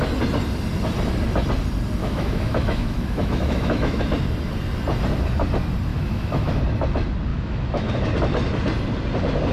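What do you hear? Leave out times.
GO Transit bilevel commuter coaches passing close by at speed: a loud, steady rolling of steel wheels on rail with a rhythmic clickety-clack of wheels over rail joints.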